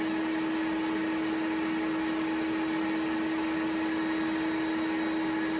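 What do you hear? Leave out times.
Milwaukee M18 PACKOUT wet/dry vacuum switched on at its low speed.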